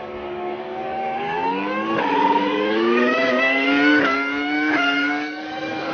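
Formula One racing car engine accelerating at high revs, its pitch climbing and broken by quick gear changes about one and a half, three and a half and four and a half seconds in, then holding a fairly steady high note.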